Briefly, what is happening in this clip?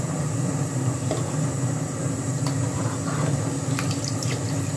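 Steady low roar of a gas stove burner heating a steel pot of milk tea.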